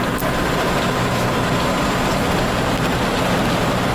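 Steady background hiss with a low hum underneath, with a couple of faint light ticks near the start.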